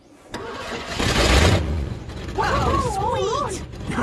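Car engine cranking and catching: a loud burst of engine noise about a second in that then eases off as the engine keeps running. Near the end a voice gives a wavering, warbling whoop over it.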